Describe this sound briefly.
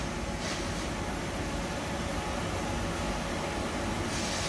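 Steady industrial machinery din inside a ship's hull under work: a constant rumble and hiss with faint steady tones.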